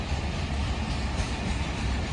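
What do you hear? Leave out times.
Freight train of BOXNHL open wagons rolling past close by.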